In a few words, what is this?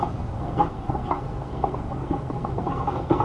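tools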